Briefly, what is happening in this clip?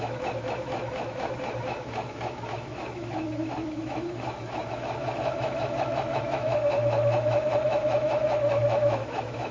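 Husqvarna Viking Platinum 770 sewing machine running a straight topstitch: a rapid, even needle ticking over a motor hum and whine.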